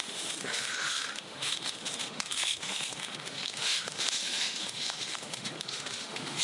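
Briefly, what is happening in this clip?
Wood fire crackling with many small irregular pops, over a pot of water at a rolling boil, with some plastic-bag crinkling as noodles are tipped into the water.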